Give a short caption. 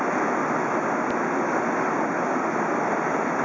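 Hydroelectric turbine and generator of the Kurobe No. 4 power station spinning at high speed, a loud, steady rushing noise.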